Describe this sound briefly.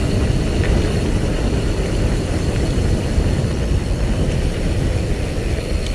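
Mountain bike rolling down a dirt and concrete track: wind noise on the microphone and tyre rumble, with scattered clicks and rattles from the bike.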